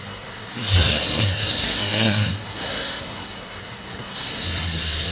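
Pit bull snoring in its sleep: a long rasping snore starting about half a second in, a short one after it, and another near the end.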